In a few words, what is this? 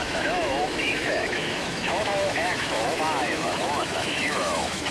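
freight train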